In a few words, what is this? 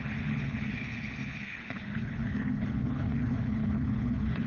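wind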